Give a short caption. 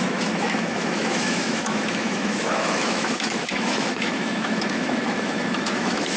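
Steady background machine-like hum, with scattered light clicks and rustles as thin control wires are handled and pushed into terminals in an electrical control panel.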